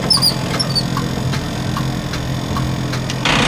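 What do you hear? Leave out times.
Inside the cab of a 1960 Bern standard tram.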